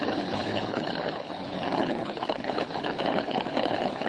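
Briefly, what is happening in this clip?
Battery-powered Plarail toy train running along plastic track, heard from on board: a steady whir of the small motor and gears, with irregular clicks as the wheels pass over track joints.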